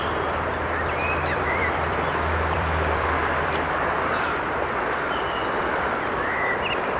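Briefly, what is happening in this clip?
Outdoor woodland ambience: a steady background hiss with faint, scattered bird calls.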